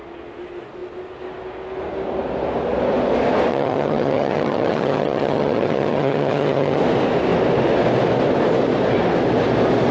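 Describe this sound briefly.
Train passing over the steel-girder railway bridge overhead.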